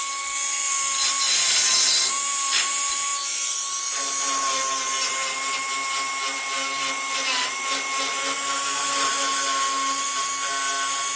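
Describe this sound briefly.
Pneumatic die grinder running at high speed while grinding rusty sheet metal.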